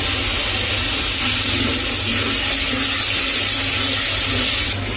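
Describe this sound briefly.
Chili-and-turmeric spice mixture sizzling in hot oil in a steel karahi, stirred and scraped with a metal spatula.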